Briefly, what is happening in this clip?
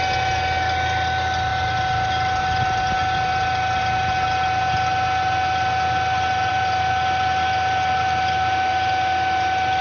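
Fieldpiece VP85 8 CFM vacuum pump running steadily with its gas ballast open, pulling down an HVAC refrigerant system.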